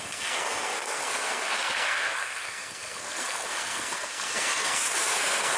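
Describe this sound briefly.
Ocean surf.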